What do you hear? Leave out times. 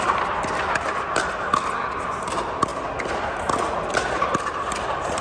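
Sharp pops of pickleball paddles striking plastic balls on several courts, coming at irregular intervals over a steady background hum.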